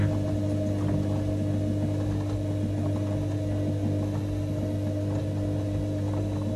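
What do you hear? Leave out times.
Vestel-built Panasonic front-loading washing machine with its drum spinning and the motor humming.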